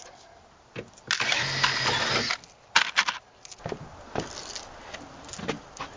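Steel bolts and washers rattling as a hand rummages through a cardboard box of hardware, about a second in, followed by a series of sharp metal clinks as the pieces are handled.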